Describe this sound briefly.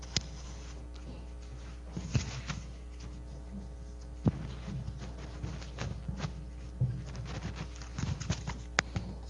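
Handling noise from a clip-on lapel microphone being fastened to a jacket collar: scattered rustling of cloth against the mic.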